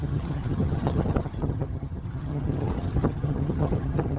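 Wind buffeting the microphone over the low rumble of a vehicle on the move, hauling a loaded trailer down the highway, with irregular knocks and rattles.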